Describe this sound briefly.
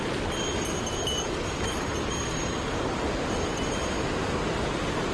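Mountain headwater stream rushing over boulders and small cascades: a steady, loud rush of whitewater.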